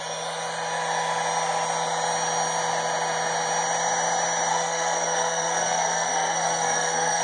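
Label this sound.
blower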